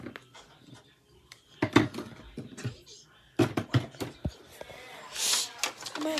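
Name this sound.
phone handling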